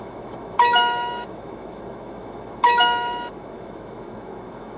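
Uniden R7 radar detector sounding its overspeed alert chime twice, about two seconds apart. Each is a bright ding of several tones that dies away within about half a second, over steady road noise inside the car. The chime warns that the car is over the set speed while approaching a red-light speed camera alert.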